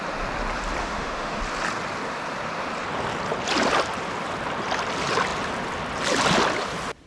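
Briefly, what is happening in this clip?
River running fast over a shallow rocky bed.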